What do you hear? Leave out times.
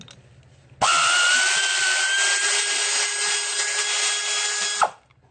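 Power tool driving a socket on the center nut of an air-conditioning compressor's clutch hub.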